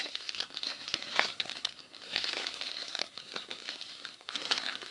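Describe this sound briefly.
Plastic mailer bag and packaging crinkling and rustling as hands handle and pull it open, a dense run of small crackles that rises and falls in loudness.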